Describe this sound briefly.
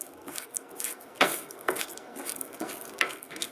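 Wooden spoon scraping and knocking against a stainless steel skillet while stirring a thick grated-cassava dough cooking over low heat, the dough starting to stick to the pan. Frequent clicks.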